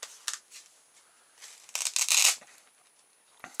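Hands handling a small polystyrene model and its little LiPo battery: a few light clicks, then a loud rustling scrape lasting about a second around the middle, and a couple more clicks near the end.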